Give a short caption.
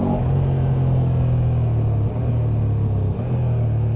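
Triumph Tiger 1200's inline three-cylinder engine under hard acceleration.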